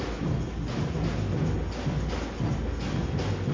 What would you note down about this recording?
Köln Hauptbahnhof, main station, a group of drummers celebrating a wedding or smtg. (Sony PCM D50, Primo EM172)